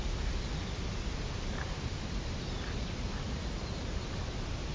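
Steady rushing wind noise buffeting the camera microphone: a deep rumble under an even hiss, with no distinct events.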